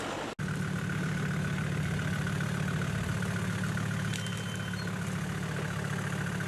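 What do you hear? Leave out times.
Land Rover 4x4 engines running off-road: a steady drone from vehicles moving along a dirt track.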